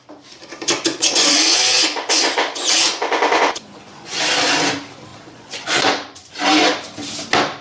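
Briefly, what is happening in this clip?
Cordless Makita driver driving wood screws into pine in several short bursts, the motor pitch rising as each burst starts.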